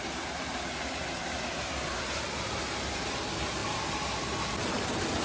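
Small waterfalls pouring into a rock pool: a steady rush of falling water, which becomes louder and brighter about four and a half seconds in.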